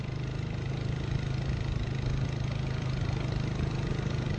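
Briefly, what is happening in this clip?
Four-wheeler ATV engine running steadily at an even pace as it tows a dirt bike on a strap, with continuous tyre and wind noise from the gravel road.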